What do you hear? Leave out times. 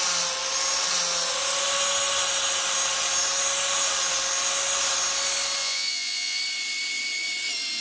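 Angle grinder running on a steel axe head, its disc grinding the rust off.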